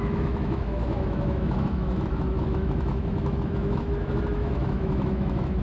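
Race car engines idling steadily while the cars stand still.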